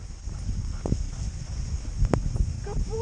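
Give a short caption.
Wind rumbling on the microphone and hiss of sliding over snow while two golden retrievers tow a rider.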